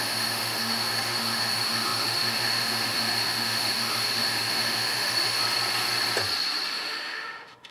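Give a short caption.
Stepper-motor-driven rose engine lathe running, with its belt-driven cutter spinning against the turning workpiece: a steady mechanical whine over a low hum.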